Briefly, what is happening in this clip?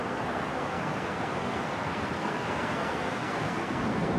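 Steady rush of a rocky mountain stream's flowing water.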